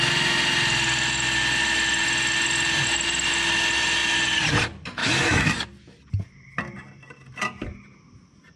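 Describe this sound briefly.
Cordless drill boring into a rusted steel fuel filter bracket: a short spin-up.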